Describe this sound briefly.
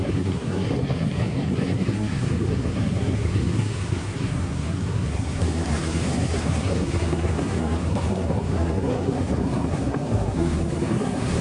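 Steady wind buffeting the microphone of a camera on a moving vehicle, over a constant low rumble.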